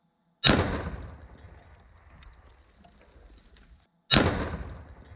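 Two tannerite explosions set off inside a diesel engine block. Each is a sudden blast followed by a long rolling rumble that fades over several seconds, and the second comes about three and a half seconds after the first.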